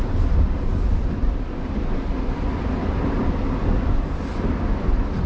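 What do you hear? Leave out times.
Cabin road noise of a Jaguar I-PACE electric car driving on a rain-soaked road: steady tyre hiss and low rumble with a few scattered clicks and knocks.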